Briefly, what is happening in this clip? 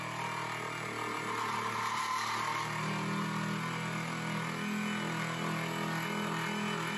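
Benchtop milling machine spindle running steadily, a 6 mm end mill cutting brass as the rotary table is cranked by hand to enlarge a hole.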